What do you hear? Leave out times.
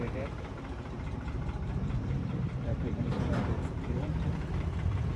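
A tractor's diesel engine idling steadily, a low, even rumble.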